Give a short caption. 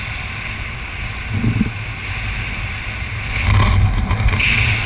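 Wind buffeting the microphone of a body-worn action camera: a steady low rumble.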